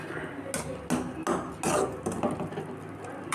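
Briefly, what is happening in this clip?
Perforated metal skimmer ladle scraping and knocking against an aluminium kadai while stirring a thick mutton liver fry.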